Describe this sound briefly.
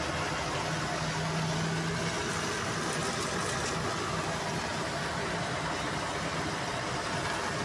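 Steady sizzling of papaya leaves and tempeh stir-frying in a nonstick pan, over a low steady hum, with a few faint ticks.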